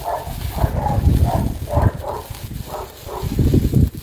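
Wind buffeting the microphone in uneven low gusts, with faint short calls in between.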